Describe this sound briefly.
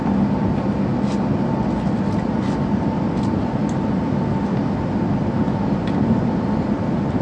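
Steady running noise of a W7 series Hokuriku Shinkansen heard inside the car: a constant low rumble with a steady high whine, and faint scattered ticks.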